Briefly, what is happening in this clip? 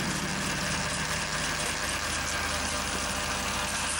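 Electric shaver buzzing steadily as it is run over the jaw and neck, over a low hum.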